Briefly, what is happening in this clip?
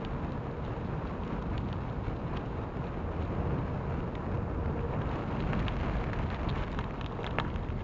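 A bicycle rolling along a crushed-stone trail strewn with fallen leaves: a steady low rush of wind buffeting the microphone, over the crackle of tyres on gravel and leaves.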